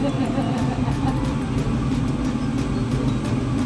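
Steady low hum of a kitchen range hood fan running over the stove, with faint talking in the background.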